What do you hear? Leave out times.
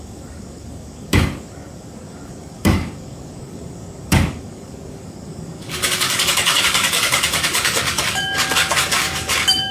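Improvised household-object percussion.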